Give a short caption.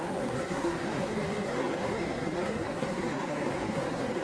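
RUKA 1610-CCD CO2 laser fabric cutter running while it cuts, a steady machine drone with a constant hum and no breaks.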